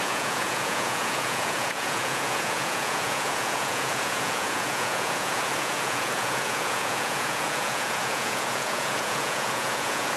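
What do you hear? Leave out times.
Forest brook rushing and splashing over rocks in a small white-water cascade: a steady, loud wash of water close by.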